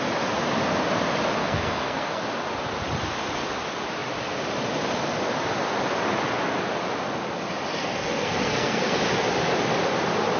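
Ocean surf breaking and washing up a sandy beach: a steady rush of waves that swells and eases twice.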